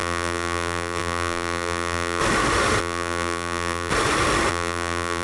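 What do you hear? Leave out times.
Steady, even hiss of room noise during a pause in pipe smoking.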